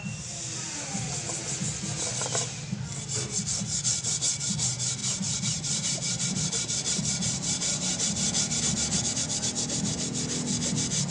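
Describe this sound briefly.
Steel wool scrubber scouring the upturned underside of a frying pan in quick, continuous back-and-forth strokes, working off burnt-on grime softened by a soaked foam cleaner.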